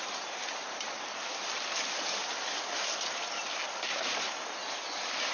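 Dry sugarcane leaves and stalks rustling and crackling as cane is handled, with one loud, sharp crack of a cane stalk about three and a half seconds in.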